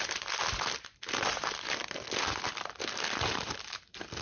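Clear plastic packaging crinkling as a bagged diamond-painting tool kit is handled and moved about, in irregular rustles with brief pauses about a second in and near the end.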